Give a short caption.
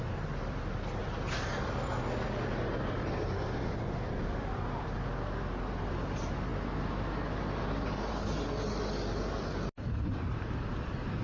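Town street ambience: motor vehicles passing in steady traffic, with a few knocks and clicks.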